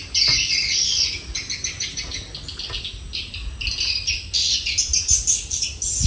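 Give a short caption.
Insects chirring and birds chirping together in fast, high-pitched pulses that keep stopping and starting.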